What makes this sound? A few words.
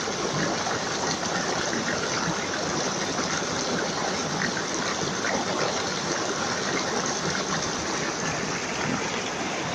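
river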